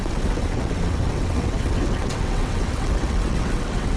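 Motorcycle riding at road speed: a steady rush of wind over the microphone, with the bike's engine running underneath.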